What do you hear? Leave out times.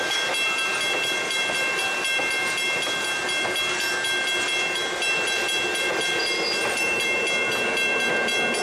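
Passenger coaches rolling past on the rails, their wheels clicking over the track, with a steady high-pitched ring held throughout.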